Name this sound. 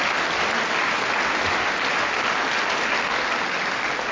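audience applause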